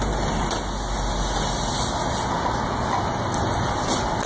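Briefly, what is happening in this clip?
Small clicks and knocks from a bottle-jack tincture press as it is released and opened.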